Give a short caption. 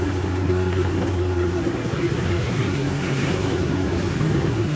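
A motor vehicle engine running close by.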